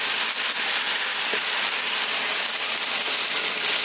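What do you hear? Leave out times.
Deboned marinated chicken sizzling as it fries in a hot pan: a steady hiss with scattered small pops.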